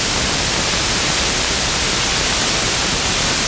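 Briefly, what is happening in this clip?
Steady hiss, the noise floor of an old film soundtrack, with no gunfire or engine sound.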